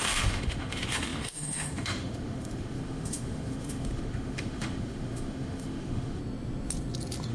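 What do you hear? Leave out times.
Dollar coins clinking in a hand and dropping into a vending machine's coin slot, a scattered series of sharp metallic clicks and clatters. Under them runs the machine's steady low hum.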